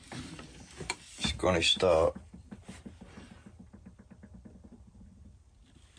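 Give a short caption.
Wooden crib panels handled on a workbench.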